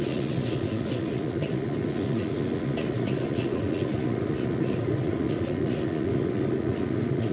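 Minced aromatics frying in oil in a carbon-steel wok, stirred with a metal spatula that scrapes the pan in many short strokes, over a steady low rumble. The frying is at the stage of cooking until fragrant.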